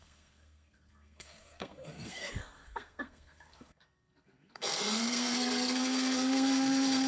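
An electric motor spins up about four and a half seconds in, rising quickly to a steady pitch, and runs on as a loud, even hum with a hiss over it.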